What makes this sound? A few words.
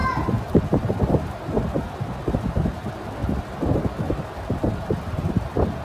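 voice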